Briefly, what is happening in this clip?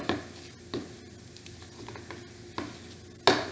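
A utensil stirring slime in a plastic bowl, with scattered sharp taps and knocks against the bowl.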